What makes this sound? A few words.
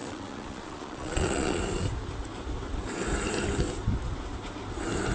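breathing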